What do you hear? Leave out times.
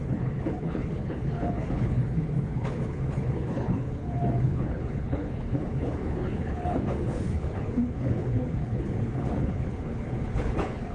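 Taiwan Railway EMU400 electric multiple unit running, heard from inside the car: a steady rumble of wheels on rail with scattered clicks over rail joints and brief wheel squeals.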